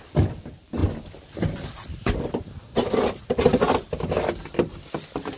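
Footsteps crunching in snow, climbing snow-covered wooden steps and crossing a snowy deck in a series of uneven steps.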